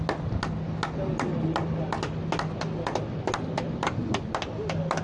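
A quick, uneven run of sharp clicks or taps, about three to four a second.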